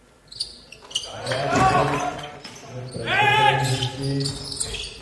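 A basketball bouncing on a hardwood court, with sharp knocks, and two loud shouts from people in the hall, one about one and a half seconds in and a longer one nearer the end.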